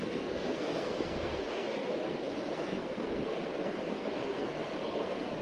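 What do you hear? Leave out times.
River water rushing steadily over a cascade, an even rushing noise with occasional brief low rumbles.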